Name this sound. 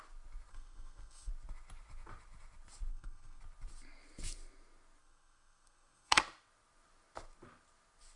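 crayon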